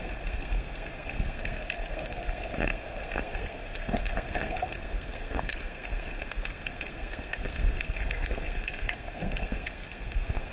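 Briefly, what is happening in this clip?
Underwater sound through a camera's waterproof housing: a steady low rumble with scattered short clicks and crackles.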